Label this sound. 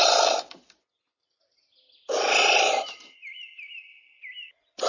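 anteater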